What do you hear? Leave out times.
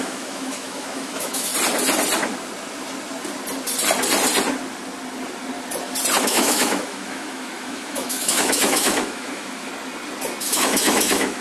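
Automatic cardboard partition assembly machine running in a steady cycle.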